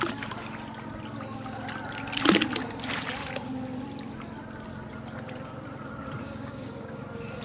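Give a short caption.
Shallow water splashing and sloshing around a crab trap being handled while wading.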